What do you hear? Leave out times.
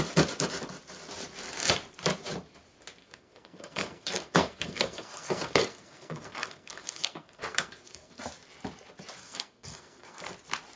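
A cardboard shipping box being opened by hand: packing tape slit with a small blade and torn, with cardboard flaps scraping and rustling. It comes in irregular clusters of short scrapes and clicks.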